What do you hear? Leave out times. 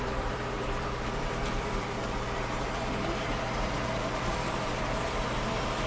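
N scale Life-Like E8 model diesel locomotive running around the track: its small electric motor and drive give a steady hum of several even tones, with no change in speed.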